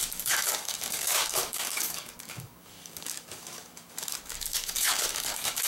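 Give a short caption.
Foil trading-card pack wrappers being torn open and crinkled, with the cards inside handled, in several faint bursts of rustling separated by short pauses.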